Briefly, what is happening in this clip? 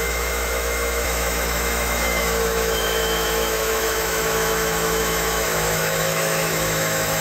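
Small benchtop belt grinder running steadily, with a steel knife blank ground against the belt. The tone shifts a few times as the pressure changes.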